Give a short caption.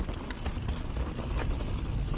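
Mountain bike riding down a rocky dirt trail: a heavy, steady rumble of wind on the camera microphone, with tyres crunching over stones and frequent sharp clicks and rattles from the bike over the bumps.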